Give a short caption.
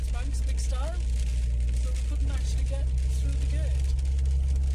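A van engine running, heard from inside the cab: a low rumble with faint scattered ticks.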